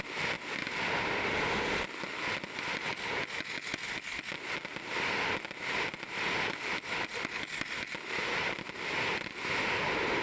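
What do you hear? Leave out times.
Aerial fireworks display: a dense, rapid run of bangs and crackling.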